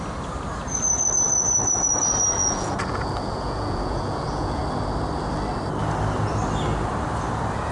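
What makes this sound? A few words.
bird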